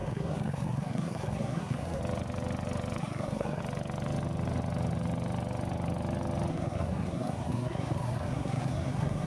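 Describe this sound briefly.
John Deere Hydro 165 riding lawn mower running steadily as it drives and mows across grass, its engine note even throughout.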